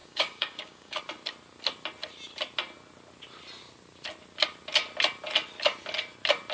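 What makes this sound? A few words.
shop press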